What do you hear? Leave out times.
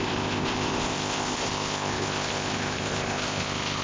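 Boat engine running steadily, loud and close, with a fast low throb and a steady rushing noise over it, as heard on the deck of a river tour boat under way.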